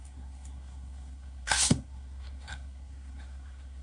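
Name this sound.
paper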